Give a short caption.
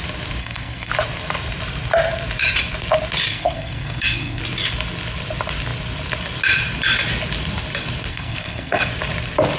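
Diced onion, minced garlic and dried shrimp frying in hot oil in a nonstick wok: a steady sizzle under irregular scrapes and taps of a wooden spatula stirring against the pan.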